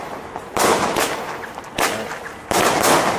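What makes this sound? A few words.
fireworks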